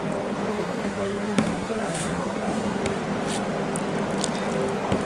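Fingers mixing cooked rice with curry gravy: faint wet squishes and small clicks every half second or so, over a steady low background hum.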